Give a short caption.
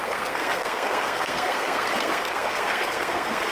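Steady rushing of river water.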